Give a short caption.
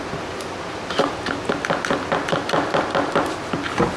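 Clear epoxy resin being stirred in a plastic cup with a stir stick.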